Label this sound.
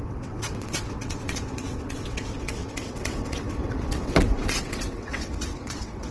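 spray bottle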